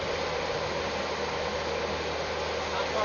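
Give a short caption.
Excavator diesel engine running steadily.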